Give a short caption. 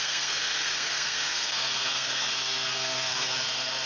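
Angle grinder with a thin cut-off wheel slicing through metal tubing: a steady, unbroken grinding hiss with the motor's whine underneath.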